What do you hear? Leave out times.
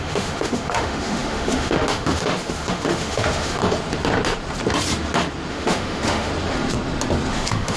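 Dough being worked by hand on a stainless-steel table: a metal scraper knocking against the steel as it cuts the dough, and pieces slapped down and rounded, in an irregular run of knocks and taps over a steady low hum.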